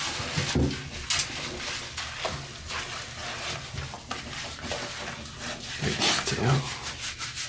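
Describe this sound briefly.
Hands scrubbing shampoo lather into a wet dog's short coat: a steady rubbing.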